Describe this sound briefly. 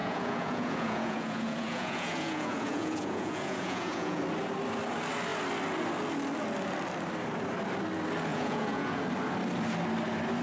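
A field of late model stock cars racing, their V8 engines rising and falling in pitch again and again as the cars pass and lift for the turns, several engines overlapping.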